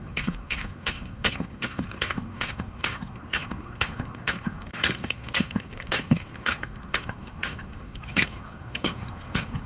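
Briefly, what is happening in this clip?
Metal fish scaler scraped in quick, repeated strokes along a large fish's scales.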